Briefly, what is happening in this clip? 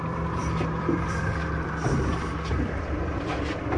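Boat motor running with a steady low hum.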